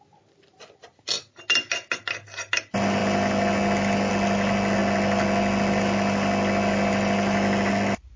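A run of sharp metallic clinks as small aluminium pieces are handled, then a drill press motor starts up and runs at a steady speed with a constant hum, cutting off abruptly near the end.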